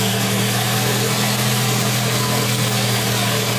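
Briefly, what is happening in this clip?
Nissan Primera P12's 2.0-litre QR20DE four-cylinder petrol engine idling steadily.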